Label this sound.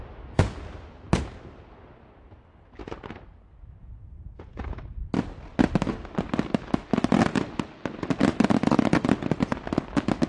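fireworks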